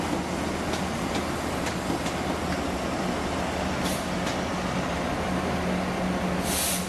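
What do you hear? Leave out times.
A train running and growing steadily louder.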